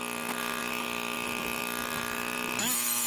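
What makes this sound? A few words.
circular saw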